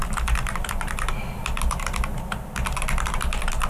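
Typing on a computer keyboard: quick runs of key clicks with two short pauses.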